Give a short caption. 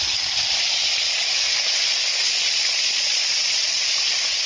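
Small fish frying in hot oil, with a steady loud sizzle throughout.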